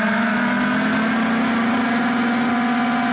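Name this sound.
drone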